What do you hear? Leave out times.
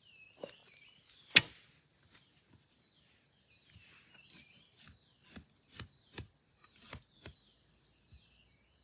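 Machete chopping a wooden stick against a log.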